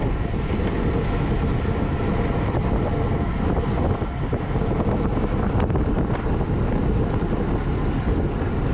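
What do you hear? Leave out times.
Wind blowing over the microphone of a camera on a road bike riding at race speed: a steady, loud low rumble that does not let up.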